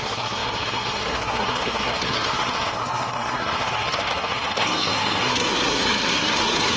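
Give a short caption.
Speeco 212cc single-cylinder four-stroke engine on a go-kart running during a test drive.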